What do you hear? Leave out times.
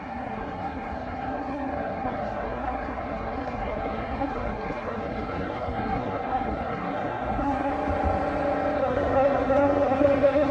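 Model trains running on a large layout.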